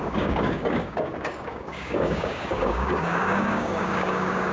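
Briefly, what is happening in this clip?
Dump truck's diesel engine running under load to work the tipper hoist, its speed stepping up and down several times, while stones and rubble slide out of the raised bed.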